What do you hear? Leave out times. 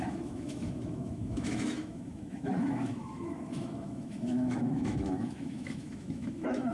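Puppies eating kibble from steel bowls in a feeder stand.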